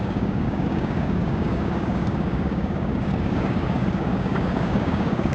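Steady riverside ambience of wind on the microphone and small waves on a wide river, a low even rumble with no sudden sounds.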